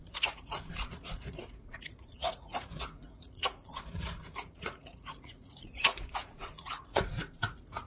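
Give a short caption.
Close-up crunching and chewing of crisp snacks, thin potato chips and fried sweet potato sticks, eaten bite after bite: a fast, irregular run of sharp crunches with softer chewing in between.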